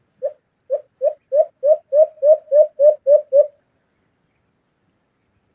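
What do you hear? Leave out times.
White-eared brown dove (alimokon) calling.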